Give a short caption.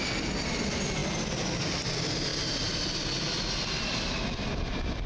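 Boeing E-4B's four General Electric CF6-50 turbofans running loud as it flies low overhead, a deep roar with a high fan whine that drops steadily in pitch as the aircraft passes over and away.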